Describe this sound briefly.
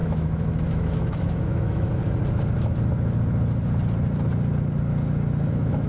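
Caterpillar diesel engine of an unloaded Kenworth logging truck running steadily under way, heard from inside the cab, with road noise and light rattling from the gravel road.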